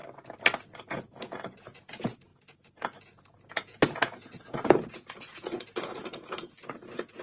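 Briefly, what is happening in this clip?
Handling noise of small clamps being set and tightened on two glued wooden boards: irregular clicks and knocks of the clamps and wood.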